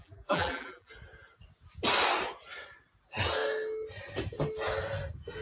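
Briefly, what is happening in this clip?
A man breathing hard, with sharp forceful exhales in rhythm with kettlebell goblet squats.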